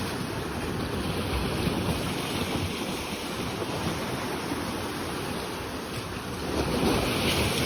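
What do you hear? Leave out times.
Sea waves washing against the rocks at the shoreline, with wind rumbling on the microphone.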